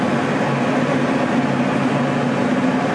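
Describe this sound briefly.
Class 81 (Metrowagonmash) Soviet-built metro train running into the platform and stopping, with a steady hum throughout.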